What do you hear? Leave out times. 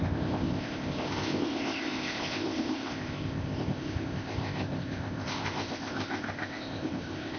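CSX double-stack intermodal freight train passing close by: the steady loud rumble and rattle of loaded container well cars rolling on the rails, with wheel clacks over rail joints.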